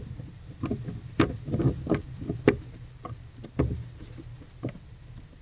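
Barn owl moving about inside its nest box: a string of irregular knocks and scratches as its feet and body shift against the box and nest debris. There are no calls.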